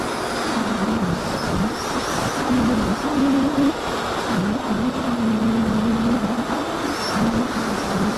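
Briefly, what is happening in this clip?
Electric motor and propeller of an AXN foam FPV plane, picked up by its onboard camera: a whine that keeps rising and falling in pitch with the throttle, over a constant rush of wind noise.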